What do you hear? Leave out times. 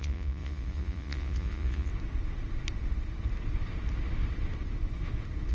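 Wind buffeting the microphone of a handlebar-mounted action camera on a fast bicycle descent: a steady, heavy low rumble with small scattered clicks.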